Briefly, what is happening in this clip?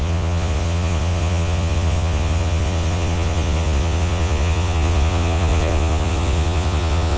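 An engine running steadily without revving.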